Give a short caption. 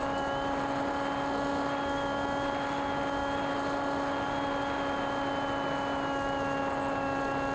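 Brushless NTM 28-26 motor spinning an 8x6 propeller on a TekSumo flying wing, picked up by the onboard camera in flight: a steady buzzing drone with a high whine over a rush of air.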